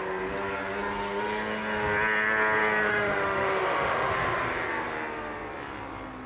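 Racing motorcycle engines at high revs going past: one fading away, then another swelling with a rise and fall in pitch as it passes about two seconds in, then dying away.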